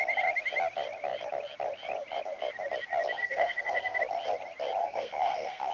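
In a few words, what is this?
frogs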